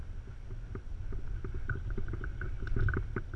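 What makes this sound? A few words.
rigging rope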